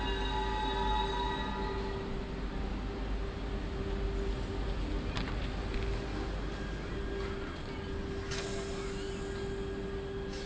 paris, noisiel, rer station
at the platform of the station, the arrival of a train - the opening of the waggon doors
Noisiel, France